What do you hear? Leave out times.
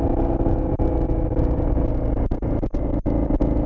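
Aprilia Shiver's V-twin engine running steadily as the motorcycle is ridden.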